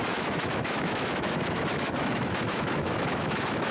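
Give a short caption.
Loud, steady wind buffeting the microphone in an open-topped limousine driving at speed, with the car's road noise mixed in.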